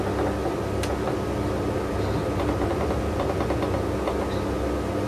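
Low steady electrical hum from bench equipment, with a few faint ticks and a sharper click about a second in and another near the end.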